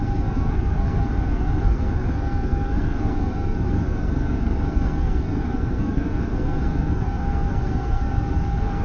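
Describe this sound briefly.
Helicopter running steadily, its engine and rotor noise a constant low rumble with a steady high whine.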